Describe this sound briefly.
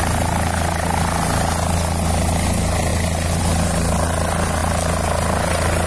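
Helicopter running close by, a loud, steady rotor and engine drone.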